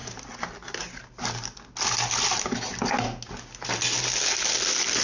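Thin plastic packaging bag crinkling as hands handle and unwrap a power adapter, in two loud stretches about two and four seconds in, with a sharp crackle just after three seconds. Quieter cardboard packaging handling comes first.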